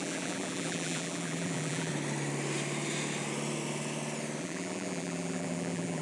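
Engine of the log-loading machinery running steadily at a constant speed, one unchanging engine note without revving.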